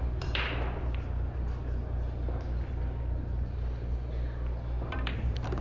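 A pool shot: the cue tip strikes the cue ball and it clicks sharply into an object ball about half a second in. A few fainter ball clicks come near the end, over a steady low hum.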